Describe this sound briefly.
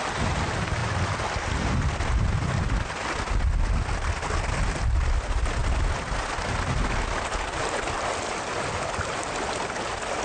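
Shallow stream running over rocks, a steady rush of water.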